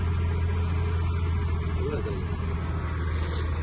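Diesel engine of a heavy truck running steadily, a constant low hum heard from inside the cab.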